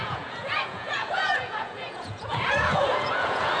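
Volleyball rally in an arena: crowd noise and players' calls, with thuds of the ball being dug and played.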